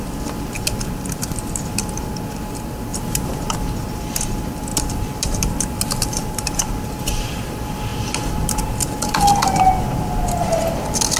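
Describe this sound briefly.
Typing on a computer keyboard, faint.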